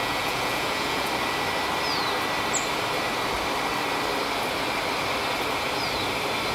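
Steady, even rushing background noise with a thin, faint high tone running through it, and three short, faint downward bird chirps spread through it.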